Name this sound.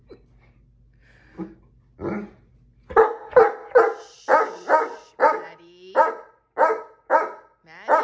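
dog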